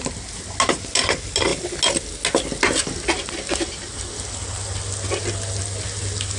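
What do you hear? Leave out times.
Long metal spoon stirring diced food frying in oil in a wide metal pan.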